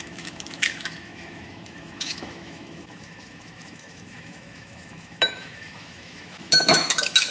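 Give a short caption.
Cooking sounds at an enamelled cast-iron pot of simmering broth.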